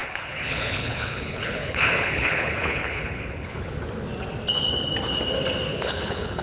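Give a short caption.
Table tennis ball being played in a rally: scattered sharp clicks of the celluloid-type plastic ball striking bats and the table.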